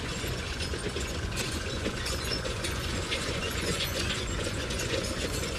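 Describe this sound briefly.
Radio-controlled model bulldozer driving on its plastic tracks.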